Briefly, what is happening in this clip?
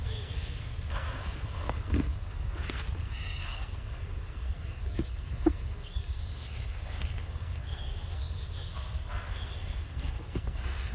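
Footsteps and rustling through leaf litter and undergrowth: irregular brief crackles over a steady low rumble.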